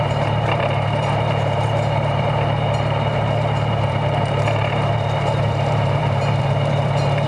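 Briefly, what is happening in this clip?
Internal-combustion engine of a two-foot-gauge geared locomotive running steadily under load, heard from beneath the frame close to its driveshaft as the locomotive travels along the track.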